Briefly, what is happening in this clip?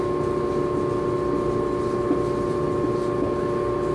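Steady room hum made of several constant tones, the sound of ventilation or equipment running. Over it come faint strokes and light taps of a dry-erase marker writing on a whiteboard.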